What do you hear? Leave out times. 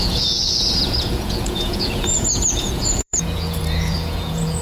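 Small birds singing and calling outdoors, faint.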